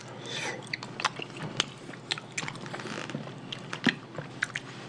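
Close chewing of a mouthful of raw honeycomb, a run of irregular mouth clicks as the wax comb is worked between the teeth.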